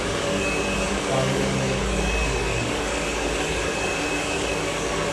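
Hair dryer blowing steadily, with a faint thin whistle through the middle of the sound.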